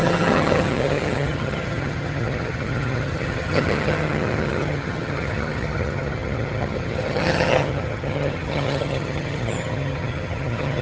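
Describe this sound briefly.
Norcar A72 mini loader's diesel engine running and revving up and down as the loader drives and works its hydraulics.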